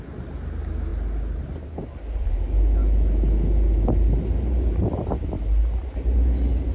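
Low rumble of a RiverCat ferry's engines under way, with wind buffeting the microphone on its open deck. The rumble grows louder about two seconds in, and a few short knocks come near the middle.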